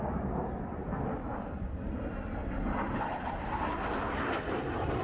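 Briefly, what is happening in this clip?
Jet noise from a Saab J35 Draken fighter's single turbojet engine, a continuous rushing noise that grows louder.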